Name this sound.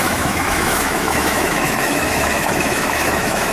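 brook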